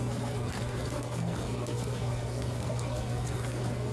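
Steady hissing background noise with a constant low hum beneath it, and a few faint knocks.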